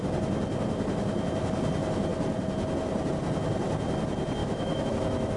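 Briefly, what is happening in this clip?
Bell UH-1 Huey helicopter's rotor chopping and turbine running, heard from inside the cockpit, with a steady high turbine whine over a dense rotor and engine noise.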